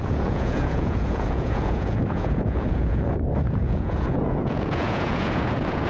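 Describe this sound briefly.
Loud, steady wind rush over a wrist-mounted camera's microphone during a tandem skydive freefall.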